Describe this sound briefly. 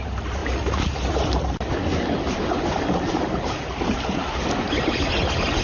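Small sea waves lapping and splashing against the rocks of a seawall.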